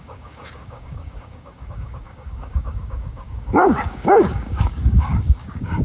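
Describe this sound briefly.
Dogs playing rough in grass.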